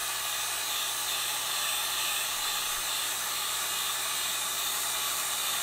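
Heat gun blowing a steady hiss of hot air to soften 3D-printed supports. It switches on as the sound begins and swells briefly about two and a half seconds in.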